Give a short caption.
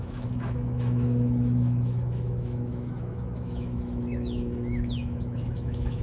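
A steady low hum, like a motor or fan.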